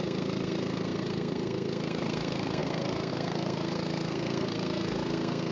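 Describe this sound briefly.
Racing kart engine running hard at high revs, a steady buzzing note.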